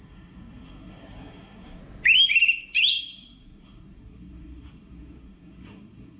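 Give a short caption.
Caged orange-headed thrush singing in full voice.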